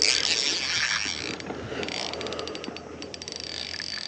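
Fishing reel ratcheting and clicking as a hooked walleye is fought. It starts suddenly just after the opening, with a fast run of clicks near the three-second mark.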